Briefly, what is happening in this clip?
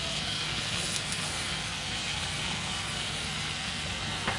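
Lamb chops sizzling in hot oil in a cast-iron skillet as they are laid in by hand: a steady hiss, with a few small knocks of meat and bone against the pan.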